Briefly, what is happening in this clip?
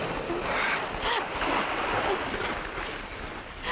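Ocean surf breaking and washing around, a steady rushing noise, with a few faint short sounds over it.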